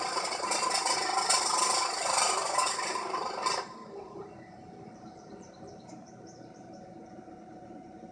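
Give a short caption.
TIG welding arc from an AC/DC 200P TIG welder, fusion welding 316 stainless steel without filler.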